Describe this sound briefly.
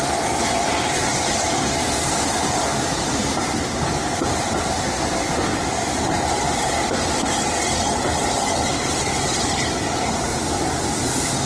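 Southern Railway S15 steam locomotive No. 847 pulling away with a train of coaches, with a steady hiss and rush of steam.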